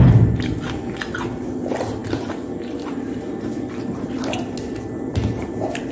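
Eating sounds from someone eating rice and curry with his fingers: chewing, with faint small clicks and smacks. A louder sound at the very start fades within about half a second.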